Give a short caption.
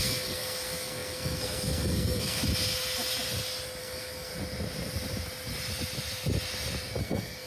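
Victorian Railways K-class 2-8-0 steam locomotive K183 pulling away.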